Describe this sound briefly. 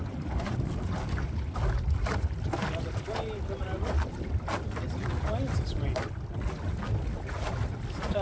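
Wind buffeting the microphone and water slapping against the hull of a small metal boat under way on choppy water, a steady low rumble broken by frequent short splashes.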